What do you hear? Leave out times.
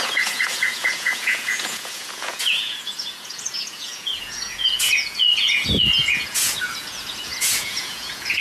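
Many small birds chirping and trilling without a break, with quick rapid-fire trills mixed in among single chirps. A few light knocks sound now and then.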